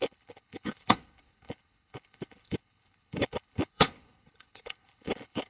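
Two sharp axe chops into a firewood round, about three seconds apart, with a faint knock about a second after the second chop. The axe is hand-forged from train rail.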